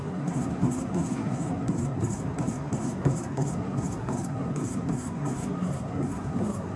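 Chalk scratching on a chalkboard as many small circles are drawn one after another, in quick short strokes about three to four a second.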